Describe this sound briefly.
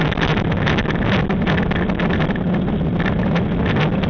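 Class 5 land yacht running at speed over a hard, rough lake bed: a loud, steady rush of wind on the microphone mixed with the rumble of the wheels, with many small clicks and rattles from the frame and the ground.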